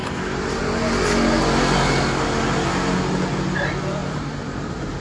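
Canon photocopier running: a steady mechanical whir with a low hum that swells about a second in and slowly eases off toward the end.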